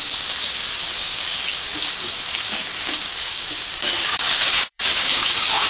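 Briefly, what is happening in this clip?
Small whole new potatoes shallow-frying in hot oil in an aluminium kadai, a steady sizzle, with a metal spatula turning them now and then.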